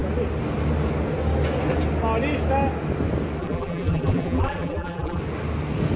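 Steady low machine hum and noise at a CNG filling station while a car is being filled, with brief faint voices in the background.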